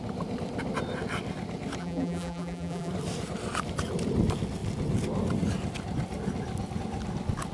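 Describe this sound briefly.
Knife and scissors cutting into paper noodle cups and cardboard cans, heard as scattered sharp clicks and scrapes over a steady low outdoor background.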